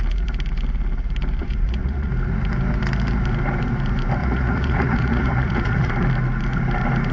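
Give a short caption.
2019 Can-Am Maverick Trail 800 side-by-side's Rotax V-twin engine running steadily while driving on a trail, its note holding a fairly even pitch with small rises and falls.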